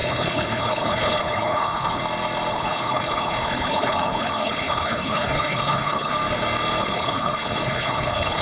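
Quad ATV engine running under way at a fairly steady throttle, its pitch rising and falling slightly, over steady rushing noise.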